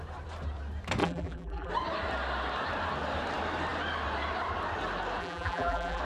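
A door shut with a bang about half a second in, then a studio audience laughing steadily.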